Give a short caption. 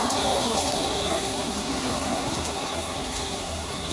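A large-scale model train, an Amtrak locomotive, running along its garden track. The sound fades steadily as the train moves away.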